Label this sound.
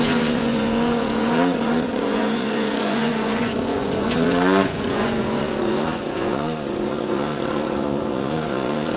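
model airplane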